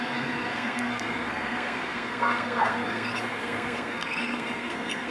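A dog barking: two barks about half a second apart, then one more near the end, over the steady distant rumble of a long container freight train moving away.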